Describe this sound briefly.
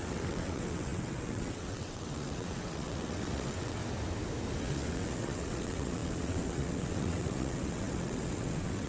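Heavy surf on a rocky shore: waves breaking and washing white over the rocks in a steady, loud rush, with wind buffeting the microphone.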